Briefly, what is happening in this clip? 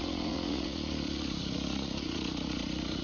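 Dirt bike engine running as it is ridden, its revs rising and falling continually with the throttle, under a steady rushing noise.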